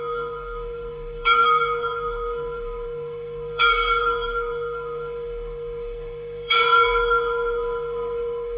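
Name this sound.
church bell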